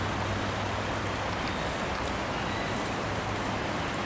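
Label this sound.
ambience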